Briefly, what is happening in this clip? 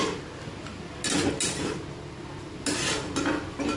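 Steel spatula scraping and clinking against a metal kadai while diced bottle gourd and potato are stirred, in a few separate strokes.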